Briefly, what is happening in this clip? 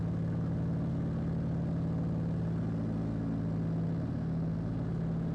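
Cabin noise of a Scottish Aviation Twin Pioneer in cruise: its twin propeller piston engines make a loud, steady drone.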